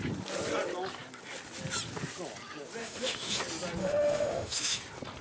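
A farm animal bleating: one drawn-out, steady call about four seconds in.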